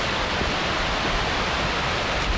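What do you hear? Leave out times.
Steady rush of the Yudaki waterfall, an even hiss of falling water, with a few soft thumps of footsteps on the path.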